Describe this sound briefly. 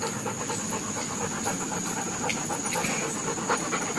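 Dogs panting, with a few faint clicks and a steady high-pitched whine in the background.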